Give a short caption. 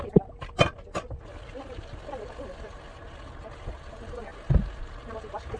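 Dishes and utensils clinking and knocking, many sharp strikes in quick succession, as they are handled at a plastic dish rack.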